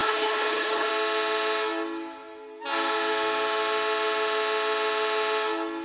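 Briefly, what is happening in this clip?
Greenville Swamp Rabbits ice hockey goal horn sounding three long blasts with short gaps between them, a loud steady horn tone with many overtones.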